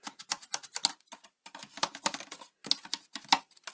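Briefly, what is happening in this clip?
Bone folder scraped hard along the creases of a cardstock box in quick strokes.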